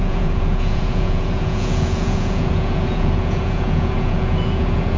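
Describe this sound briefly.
Volvo B9TL double-decker bus running, heard from inside the passenger cabin: the six-cylinder diesel rumbles under the whine of the Voith automatic gearbox.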